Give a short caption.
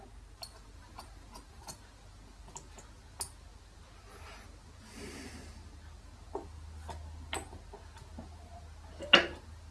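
Hammer blows on a steel drift driving tapered roller bearing cups into a heated bearing housing.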